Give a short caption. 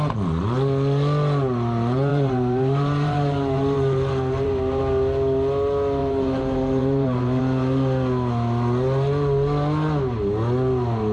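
Side-by-side UTV on 45-inch-plus mud tires, its engine revving hard under load as it drives through a water-filled mud bog trench.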